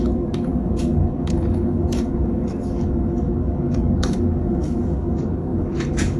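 A steady low hum, with about a dozen scattered, irregular clicks of a computer keyboard over it.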